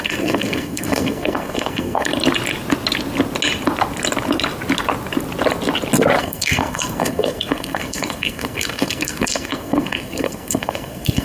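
Close-miked chewing of soft Kyoho grape jelly: an irregular stream of wet, squishy mouth clicks and smacks as the jelly is worked with closed lips.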